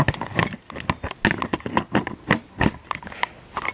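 Handling noise: a quick, irregular run of sharp clicks and knocks, about a dozen in four seconds, as the camera is repositioned and handled.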